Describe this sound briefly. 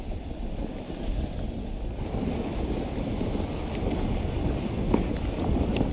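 Wooden dog sled running over a packed snow trail: the runners sliding and scraping on the snow, with wind noise on the microphone and a few sudden knocks along the way.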